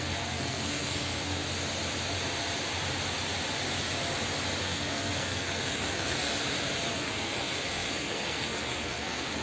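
Steady mechanical hum and hiss, its low hum tones easing off about halfway through.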